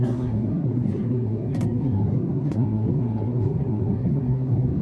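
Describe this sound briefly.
Steady airliner cabin noise in flight: the even, low rumble of the jet engines and airflow heard from a window seat.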